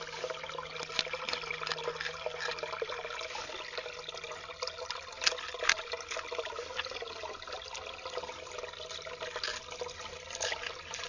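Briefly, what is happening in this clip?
Water running and trickling steadily, with scattered small clicks and taps from a knife cutting a fish on rock.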